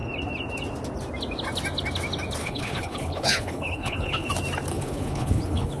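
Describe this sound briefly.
Chickens clucking outdoors.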